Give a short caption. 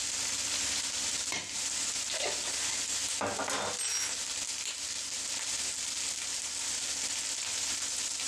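Green beans sizzling in a frying pan, a steady hiss with scattered clicks.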